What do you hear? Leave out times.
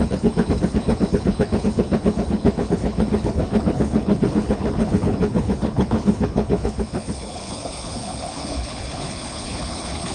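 Narrow-gauge steam locomotive hauling its train, heard from on board: a loud, fast, regular clatter of running gear and wheels on rail.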